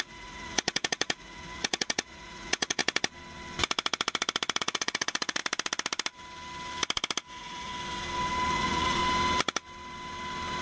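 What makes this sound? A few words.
machine gun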